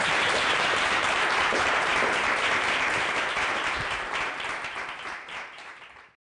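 Audience applauding, loudest about half a second in and slowly dying down, then cut off abruptly near the end.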